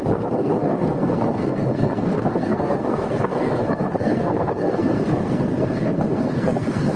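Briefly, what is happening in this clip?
Steady rush of wind on the microphone from fast forward travel, with a thin, steady high whine running under it.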